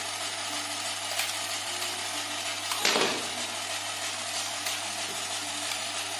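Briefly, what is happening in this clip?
Small DC motors wired to a toy RC receiver board, whirring steadily as the transmitter's controls are worked.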